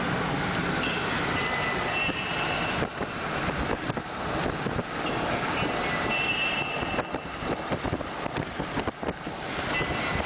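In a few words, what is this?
car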